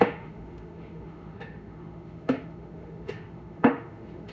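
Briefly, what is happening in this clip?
Metal palette knife clinking against paint cups while being loaded: three sharp taps.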